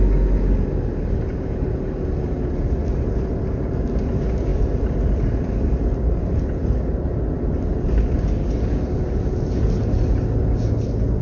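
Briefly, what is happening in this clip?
Steady rumble of a car driving, engine and tyre noise heard from inside the cabin, with a few brief clicks.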